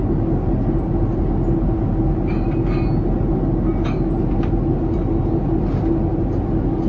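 Steady airliner cabin noise: a loud rumble with a constant hum. Glass bottles and glasses clink a few times, about two and a half to four and a half seconds in.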